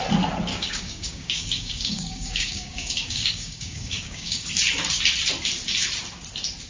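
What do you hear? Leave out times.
Hand-washing laundry in plastic buckets: scattered splashes and knocks.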